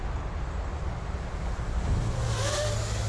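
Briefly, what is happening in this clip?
Eachine Wizard X220S racing quadcopter in flight, its brushless motors and propellers giving a buzzing whine over a steady low rumble.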